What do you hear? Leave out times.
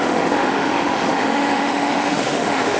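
Several 250cc micro sprint car engines running together as the pack laps a dirt oval, a loud, steady, layered engine drone with pitches that rise and fall slightly as the cars pass.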